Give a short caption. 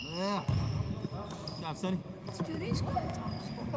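Basketball game on a hardwood gym floor: the ball bouncing, short high sneaker squeaks now and then, and players' voices, echoing in a large hall.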